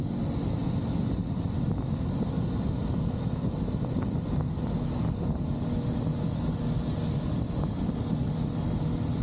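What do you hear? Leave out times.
A vehicle running at a steady road speed, heard as a continuous engine hum with road and wind noise.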